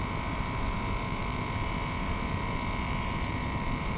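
Steady electric hum from a kayak's bow-mounted trolling motor, a level whine with an overtone, over a low rumble of wind on the microphone.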